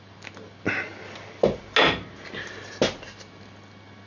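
Pine wooden joint squeezed hard between two hands, giving a few short wooden clicks and knocks, the loudest about two seconds in. The joint flexes but does not break.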